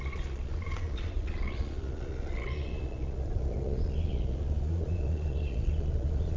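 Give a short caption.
Woodland ambience: scattered short bird calls over a steady low rumble.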